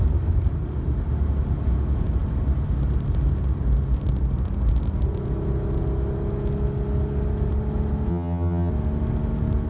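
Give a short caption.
Alfa Romeo GTV6's Busso V6 engine heard from inside the car on track, accelerating through the gears.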